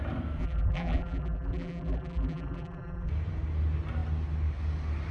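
A walk-in freezer's rooftop condensing unit running steadily: the hermetic compressor's low hum and the condenser fan's rush, with a few light clicks of hand work on the refrigerant fittings.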